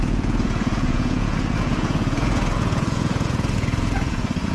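Small go-kart engine running steadily with a rapid low pulse while the kart drives along a dirt track.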